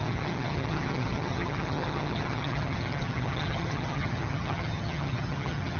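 River water rushing steadily over rocks, an even hiss with a low rumble underneath.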